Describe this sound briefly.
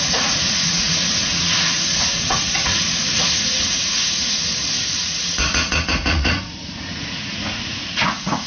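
Food sizzling steadily as it lightly fries in a pan on the stove, with stirring.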